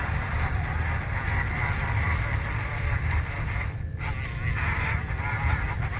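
Electric drive motor and gearbox of a Fayee radio-controlled tracked truck whining steadily as it crawls over dirt, over a constant low rumble. The whine breaks off briefly about three and a half seconds in, then resumes.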